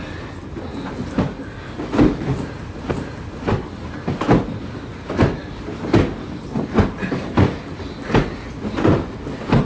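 Pillows hitting in a pillow fight: a string of soft thumps, roughly one every three-quarters of a second, starting about a second in, with the heaviest blows a couple of seconds in and near the end.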